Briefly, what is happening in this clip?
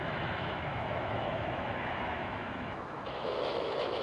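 Jet engines of a three-engine business jet running at takeoff power as it climbs out, a steady broad roar.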